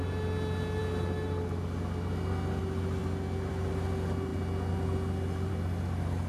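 Sightseeing boat's engine running steadily: a constant low drone with several steady higher tones riding over it.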